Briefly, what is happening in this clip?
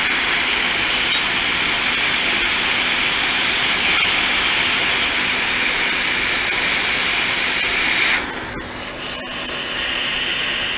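Hot air rework station blowing a steady hiss of air onto the logic board while small resistors are reflowed.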